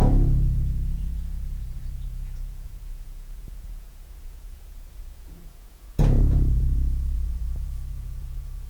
Sound effects > Objects / House appliances
recorded on Zoom h1n
resonance, string